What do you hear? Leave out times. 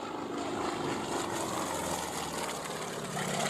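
Propeller-driven aerobatic planes droning overhead. The engine sound swells as they pass.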